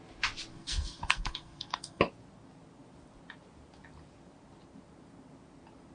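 Light clicks and clinks of glass bowls and kitchen utensils over the first two seconds, ending in one sharp knock, as a glass bowl of melted white chocolate is handled over the glass mixing bowl of batter. After that only faint room tone while the chocolate is scraped in.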